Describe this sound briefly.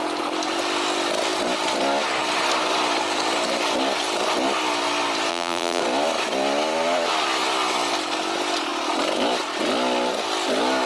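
Beta X-Trainer two-stroke dirt bike engine running at steady low revs.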